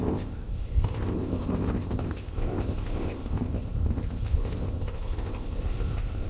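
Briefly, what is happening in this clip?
Mountain bike descending a dirt forest singletrack at speed: wind buffeting the mounted camera's microphone and knobby tyres rolling over the dirt.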